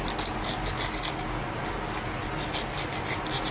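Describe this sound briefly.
Daiso 9mm 60-degree snap-off cutter blade, held bare in the fingers, slicing through a sheet of paper: repeated short scratchy cutting strokes with paper rustling.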